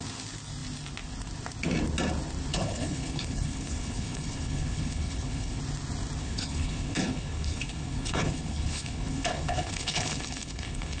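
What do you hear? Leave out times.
Eggplant slices sizzling in shallow oil in a frying pan, a steady hiss with sharp crackles and clicks.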